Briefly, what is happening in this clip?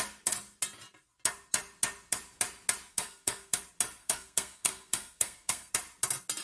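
Small hammer striking a copper tray over a wooden stake, raising the metal.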